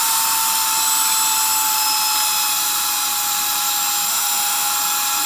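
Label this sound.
hand blender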